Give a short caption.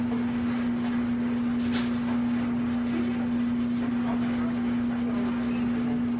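A steady low hum runs throughout, with a few separate sharp knocks of a kitchen knife on a wooden cutting board as a green bell pepper is cut.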